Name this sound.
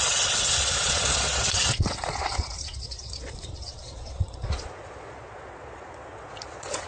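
footsteps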